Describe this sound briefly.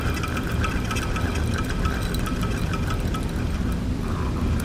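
Steady outdoor ambience of wind rumble on the microphone and water.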